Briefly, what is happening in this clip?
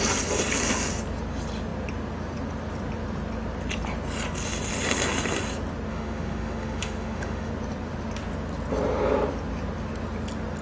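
Close-miked eating sounds.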